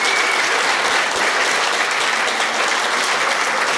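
Audience applauding steadily, a crowd of many hands clapping at once.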